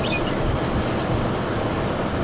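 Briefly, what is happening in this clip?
Steady wind rush over open country.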